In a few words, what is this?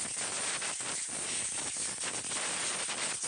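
air blow gun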